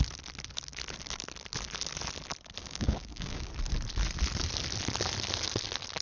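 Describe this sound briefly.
Makeup brush bristles sweeping directly over the microphone, giving a close, dense scratchy rustle with soft low thuds.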